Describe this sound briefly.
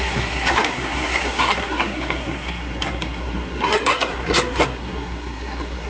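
JCB 86C-1 excavator's diesel engine running steadily while the boom, arm and bucket are worked and the upper structure slews.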